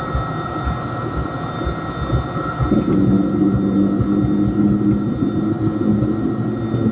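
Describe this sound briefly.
Jet engines of a Boeing 787-8 heard from inside the cabin while the airliner taxis: a steady whine over a running engine rush.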